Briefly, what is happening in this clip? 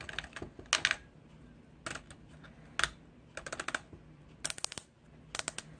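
Hard plastic clicking and clacking, irregular and in quick clusters, from the joints and parts of a Playmates Legendary Black Lion toy being moved by hand.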